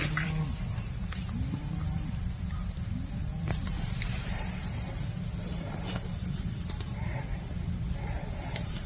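Steady, high-pitched chorus of crickets, with a low rumble underneath.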